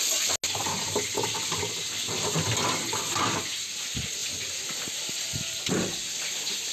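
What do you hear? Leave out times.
Tap water running into a kitchen sink while a pan is washed; after a cut, a plastic food packet rustles as it is taken out of a fridge, with two short louder crinkles.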